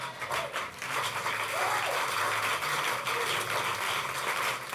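Congregation's response: a steady wash of crowd noise, like scattered clapping and voices, in the church hall.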